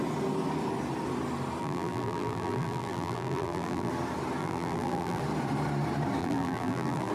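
Steady whirring of an air blower feeding a clay aluminium-melting furnace, with a low wavering hum underneath.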